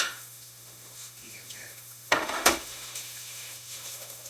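Kitchen sink tap running while whole trout are rinsed, with clattering knocks of a metal sheet pan handled and set down: one just after the start and the loudest pair about two and a half seconds in.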